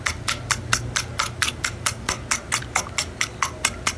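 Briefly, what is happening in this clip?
Eggs beaten in a bowl.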